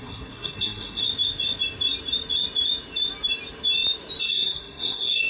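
Czech Railways double-deck passenger train rolling slowly past, its running gear rumbling low. Its wheels give a string of short, high metallic squeals that come and go for several seconds, then die away near the end.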